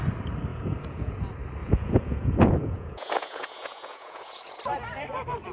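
Outdoor walking sound with low rumble and irregular thumps on a phone microphone, followed about four and a half seconds in by indistinct voices of people talking nearby.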